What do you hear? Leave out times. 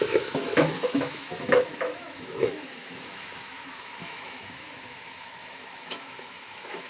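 Mutton pieces sizzling in a metal pot over a wood fire while a steel spoon stirs them, clinking and scraping against the pot.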